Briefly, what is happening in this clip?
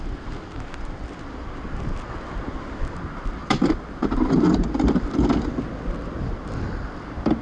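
Irregular knocks and bumps.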